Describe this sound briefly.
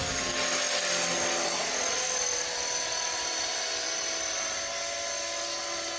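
Electric 450-size RC model helicopter with a Bell 206 Jet Ranger scale body flying past: a steady high-pitched motor and rotor whine that swells louder and bends in pitch each time it passes, several times over.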